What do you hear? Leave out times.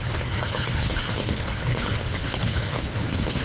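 Light rain pattering on a pop-up canopy tent overhead, with scattered drops ticking irregularly.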